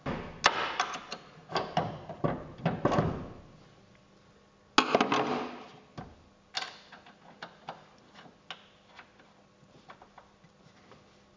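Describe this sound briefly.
Metal suspension parts clinking and clunking as they are fitted onto a coilover top mount, a string of separate knocks with short ringing tails.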